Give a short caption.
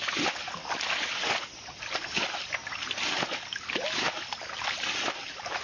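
Muddy water being bailed out of a shallow pit by hand and with a small bowl, splash after splash.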